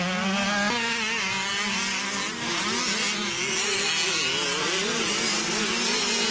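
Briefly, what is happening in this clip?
Several small 50cc two-stroke motocross bikes racing, their engines revving up and down over and over, several at once at different pitches.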